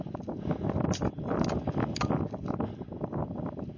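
Wind buffeting the camera microphone as it moves along a dirt forest trail, a dense low rumble broken by irregular knocks and bumps from the rough ground.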